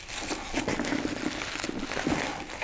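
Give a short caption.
Bubble wrap and a clear plastic packing bag crinkling and rustling as they are handled and pulled away from a boxed card game.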